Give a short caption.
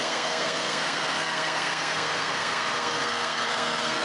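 Handheld electric belt sander running steadily as it sands along a long curved wooden piece, a thin high whine over the motor's steady noise.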